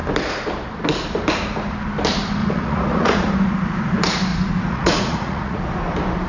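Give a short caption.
RaceDeck interlocking plastic garage floor tiles snapping into place as they are pressed down underfoot.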